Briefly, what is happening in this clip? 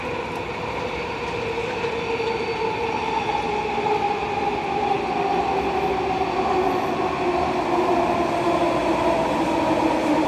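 SkyTrain train running on linear induction motors, approaching and slowing. Its electric whine falls steadily in pitch as it grows louder.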